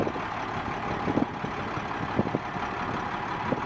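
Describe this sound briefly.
International 4700 dump truck's diesel engine idling steadily, with a few short knocks here and there.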